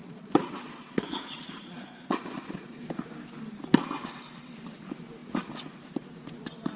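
Tennis balls being struck by racquets and bouncing on a hard court during a rally: a string of sharp pops spaced one to two seconds apart, the loudest about three and a half seconds in. There is a short high squeak about a second in.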